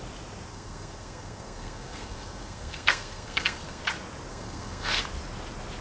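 Hardware cloth wire mesh clicking and scraping as it is handled and bent over a wooden block: a few sharp clicks about halfway through, then a short scraping rustle near the end.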